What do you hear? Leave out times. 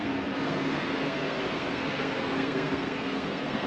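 Steady, loud vehicle noise with a low engine hum.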